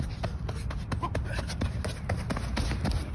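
Running footsteps on infield dirt, quick even steps about four to five a second, getting louder from about halfway through.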